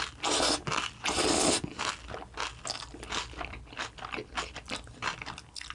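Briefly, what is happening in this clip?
Close-miked eating of spicy bibim noodles with kimchi: noodles slurped in with chopsticks and steady wet, crunchy chewing, with a few louder slurps spread through.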